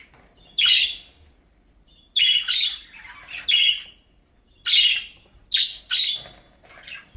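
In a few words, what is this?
budgerigar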